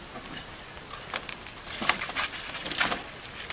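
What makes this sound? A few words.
rustling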